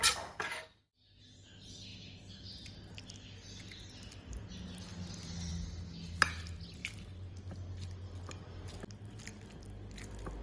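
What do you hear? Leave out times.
A fork mashing tofu against a ceramic plate: many small clinks and scrapes of metal on china over a steady low hum.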